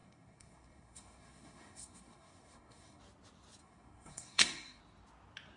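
Light handling taps and one sharp plastic clack about four seconds in, as the washed vacuum-cleaner filter parts are handled on a tiled floor.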